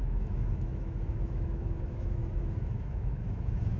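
Steady low road and engine rumble inside the cabin of a moving Chevrolet car.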